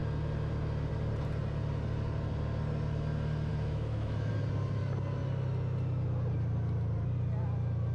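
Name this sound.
UTV engine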